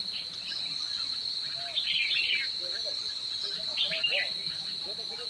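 Forest ambience: a steady high-pitched insect drone, with short bursts of bird calls about one and a half seconds in and again about three and a half seconds in.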